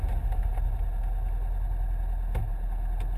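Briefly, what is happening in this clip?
2013 Honda CBR500R's parallel-twin engine through a Two Brothers aftermarket exhaust: it eases off early.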